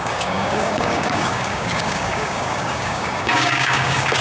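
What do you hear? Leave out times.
Pickup basketball on an outdoor concrete court: scattered knocks of the ball and shoes on the court.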